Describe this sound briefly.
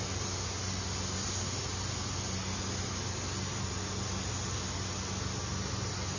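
Gravity-feed automotive spray gun hissing as clear coat is sprayed onto a truck's body.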